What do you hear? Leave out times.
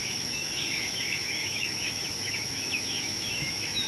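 Dry-bush ambience: many small bird chirps and calls over a steady high-pitched whine, with a few faint clicks.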